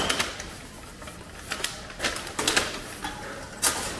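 Aluminium drink cans being fed into a reverse vending machine: a knock as a can goes into the intake, then a series of sharp clicks and clatters from the machine's mechanism as it takes the can in and counts it.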